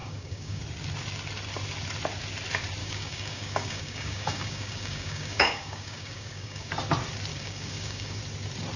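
Ground beef frying with golden fried onions in a non-stick frying pan, stirred with a wooden spoon: a steady sizzle with scattered scrapes and taps of the spoon against the pan, the sharpest a little past halfway.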